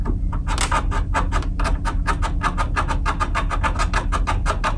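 A marker scribbling back and forth on the back of a truck grille shell to make a drilling mark: a run of quick, faint scratching strokes, about seven a second, starting about half a second in and stopping near the end.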